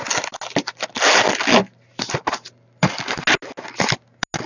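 Wrapped trading-card packs being handled and stacked and a cardboard box being emptied by hand: irregular bursts of rustling, crinkling and scraping with a few sharp clicks.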